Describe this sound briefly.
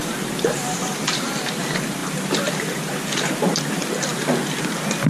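Handling noise in a small fishing boat: scattered light clicks and taps.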